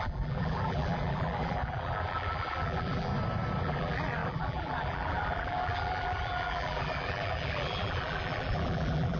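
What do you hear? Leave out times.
Jet engine of a jet-powered monster fire truck, spooling up.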